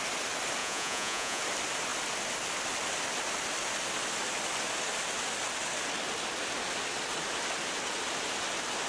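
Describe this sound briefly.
Water of a small mountain stream rushing and splashing over rocks and little cascades: a steady, even rush.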